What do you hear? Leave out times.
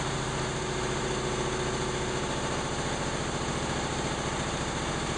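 1930 Atlas Diesel type C2DKV monoblock diesel compressor running steadily at an even speed.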